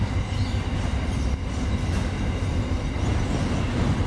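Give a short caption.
Steady, loud low rumble of urban noise with a few faint, steady high-pitched tones over it; no bird calls stand out.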